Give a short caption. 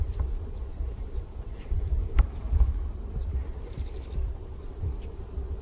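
A flying insect buzzing steadily, over a low rumble with scattered small clicks.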